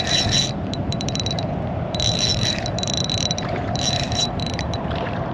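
Spinning reel's drag clicking out in about five short bursts as a hooked fish pulls line, over a steady hum.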